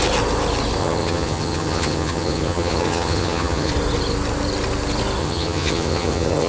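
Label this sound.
horse hooves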